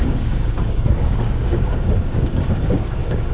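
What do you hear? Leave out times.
Brand-new Suzuki 140 hp four-stroke outboard running steadily at idle to low speed, with a few faint taps over the hum. This is the idling stage of the new engine's break-in.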